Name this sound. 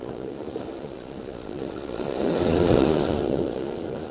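waves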